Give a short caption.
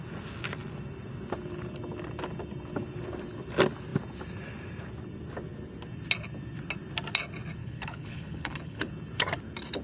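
Wrench working the brake-line banjo bolt on a disc brake caliper: irregular sharp metallic clicks and clinks.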